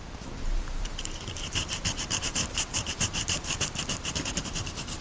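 A small abrasive sanding stick rubbed quickly back and forth on a Noodler's Ahab fountain pen part, a run of even scraping strokes starting about half a second in: hand modification of the pen's nib and feed.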